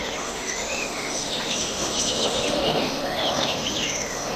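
Several birds chirping and singing at once, quick high trills and short whistled calls overlapping, over a soft outdoor background.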